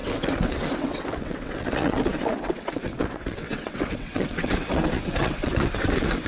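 Mountain bike rattling down a rocky trail: a steady noise of tyres rolling over rocks and gravel, with many quick knocks and clatter from the bike.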